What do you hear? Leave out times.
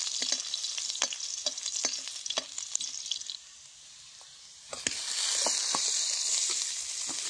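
Cumin seeds and chopped ginger sizzling in hot ghee in a metal kadhai, with a steel spatula scraping and tapping the pan in quick clicks.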